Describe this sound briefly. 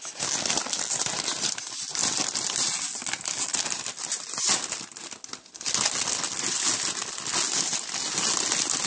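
Crinkly Doritos chip bag being torn open and handled, with tortilla chips pouring and rustling out of it into a plastic tub.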